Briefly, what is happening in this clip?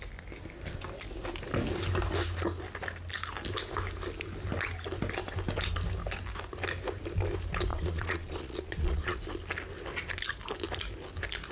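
Close-miked eating of KFC fried chicken: irregular crisp crunches of the breading as it is bitten and chewed, with wet mouth and chewing sounds.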